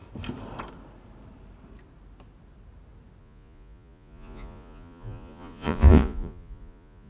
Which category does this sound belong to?
Sound effects > Human sounds and actions